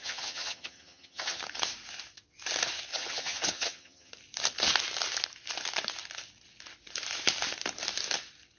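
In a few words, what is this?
plastic bag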